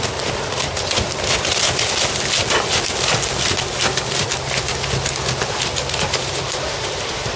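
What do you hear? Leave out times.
Hoofbeats of a Percheron/Thoroughbred horse trotting on sand arena footing.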